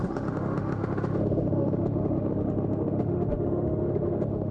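Honda CR85 two-stroke single-cylinder dirt bike engine running at fairly steady revs.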